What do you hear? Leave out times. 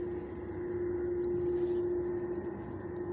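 A steady machine hum on one pitch.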